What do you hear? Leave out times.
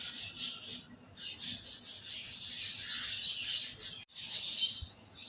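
Minced meat and sliced onions sizzling and crackling in oil in a non-stick wok, a high hiss that swells and eases in patches with short lulls.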